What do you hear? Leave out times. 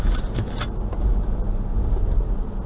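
Low rumble of a Toyota Land Cruiser Prado 120 driving slowly, heard inside the cabin.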